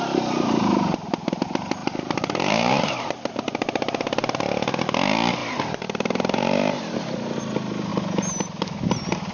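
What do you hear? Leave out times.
Trials motorcycle engine pulling at low revs as the bike climbs a steep, loose slope.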